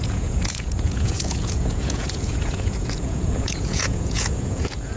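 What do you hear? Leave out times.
Close-miked eating: chewing with sharp, irregular crunching and snapping clicks from grilled sausage and crisp raw greens being broken and bitten.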